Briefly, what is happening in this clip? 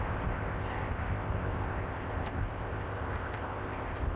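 Jet airliner engines, a loud, steady rumble with a deep low end.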